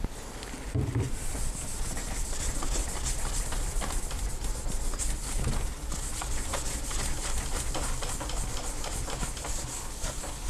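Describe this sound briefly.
A cloth scrubbing back and forth on a MacBook's glass screen, wiping away the anti-glare coating that toilet bowl cleaner has loosened.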